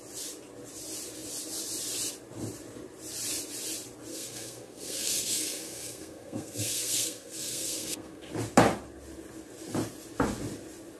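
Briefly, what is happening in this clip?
Long thin wooden rolling pin knocking and rolling against the worktop while a sheet of dough is rolled out, with rubbing and sliding of dough and hands across the stone counter.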